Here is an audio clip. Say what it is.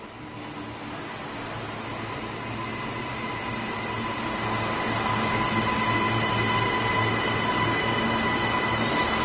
Ambience at a train station